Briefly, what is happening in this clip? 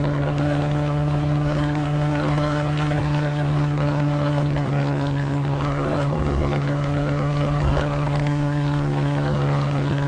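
Motorcycle engine running at a steady cruising speed, a loud droning note with a low wind rumble underneath.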